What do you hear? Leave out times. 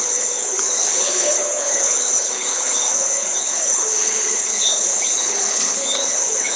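Crickets chirring: a steady, high-pitched trill.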